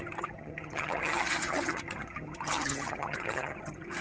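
Water splashing and dripping in irregular bursts as a fine-mesh ring net trap is hauled and lifted through shallow water. A faint steady hum runs underneath.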